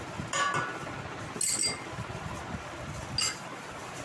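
A small bowl clinks against the rim of a steel mixing bowl a few times as salt is tipped out of it, with the loudest clinks about half a second in and the last near the end.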